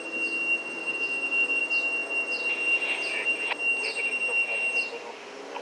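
A steady high-pitched whine that stops abruptly near the end, over light background noise, with a single sharp click partway through.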